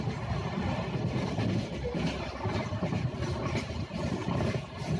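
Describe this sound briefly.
Running noise of a moving train heard from inside the carriage at the window.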